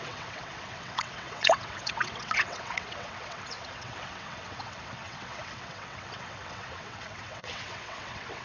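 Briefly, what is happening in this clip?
River water flowing and lapping gently over a shallow pebble shore.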